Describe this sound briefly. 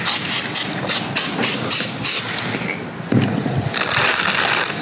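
Dry fake grass and scenic moss rustling and crackling as they are handled and pressed onto a model.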